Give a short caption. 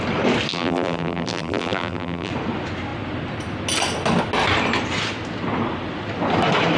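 Irregular metal clanks, knocks and scrapes from a bare steel trike frame being lifted, shifted and set over a motorcycle engine.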